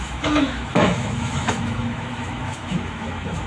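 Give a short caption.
About ten sharp knocks and clacks, spaced irregularly, from dough being handled, cut and set down on a stainless steel work table and a plastic kitchen scale. A low steady hum runs underneath.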